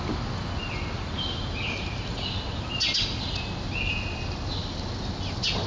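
Small songbirds chirping: a string of short chirps, with two sharper, louder chirps about three seconds in and near the end, over a steady low rumble.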